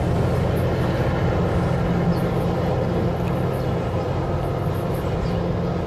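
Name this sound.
locomotive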